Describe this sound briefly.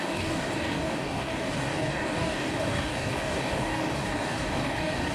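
Freight train cars, covered hoppers and tank cars, rolling past at a steady speed: loud, even wheel-on-rail noise with a few faint steady whining tones over it.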